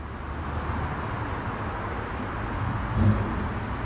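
Road traffic noise: a steady low rumble and hiss that slowly grows louder, peaking about three seconds in, like a vehicle passing.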